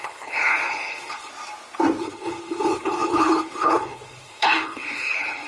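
Rattling, rubbing and a few sharp knocks as the oil rain lamp's upper assembly is worked loose from its base bowl. The loudest knock comes late on.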